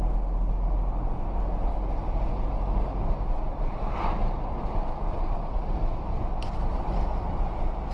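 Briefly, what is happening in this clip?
Steady road and engine noise inside a Peugeot car's cabin.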